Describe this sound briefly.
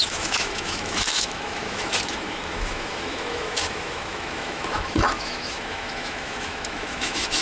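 Dry papery skin being peeled off a red onion by hand, crackling and rustling in short crisp bursts, with about four knocks on a wooden cutting board.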